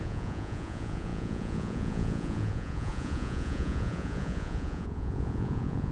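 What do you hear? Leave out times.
Steady road traffic on a multi-lane highway heard from an overbridge: a continuous rush of passing cars with the hum of their engines drifting in pitch.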